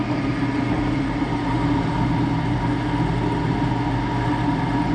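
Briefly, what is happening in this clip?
Drill press running steadily as a 1/4 inch twist bit cuts through a chrome-plated steel axle pin, with a short nasty crunch late on as the bit breaks through the bottom of the hole.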